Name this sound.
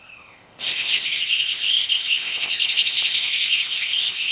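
whistling duck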